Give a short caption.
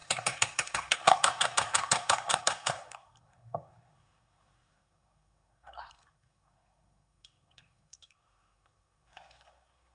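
Eggs cracked one by one on the rim of a glass bowl, a scatter of sharp knocks and clinks.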